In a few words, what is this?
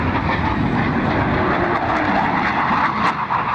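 jet aircraft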